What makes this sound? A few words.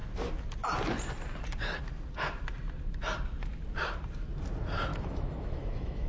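breathing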